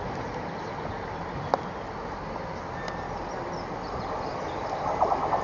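GWR Class 165 Networker Turbo diesel multiple unit approaching along the track, faint at first, its rattling growing louder about four and a half seconds in as it nears.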